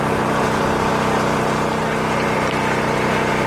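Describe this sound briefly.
A steady, unchanging motor drone, like an engine running at constant speed.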